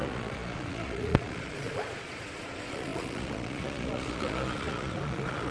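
Pedestrian street ambience: indistinct voices of passers-by over a steady background hum, with one sharp click about a second in.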